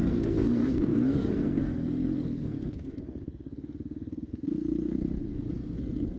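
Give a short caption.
Dirt bike engine heard from on board.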